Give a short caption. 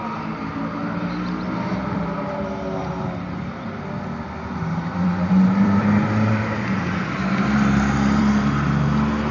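Sports car engines running on a race circuit.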